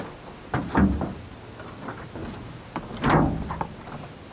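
Two dull knocks on a small boat's deck, one about a second in and a louder one after about three seconds, as a man steps up onto a hard plastic cooler on the bow.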